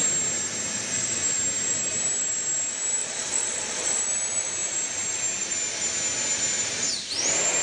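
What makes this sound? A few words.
ducted fan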